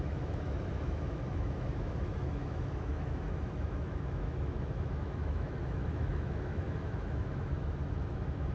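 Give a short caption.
Steady rushing cockpit noise inside a Boeing 747-400 flight deck on approach, with airflow and ventilation noise heaviest in the low end and a faint steady hum.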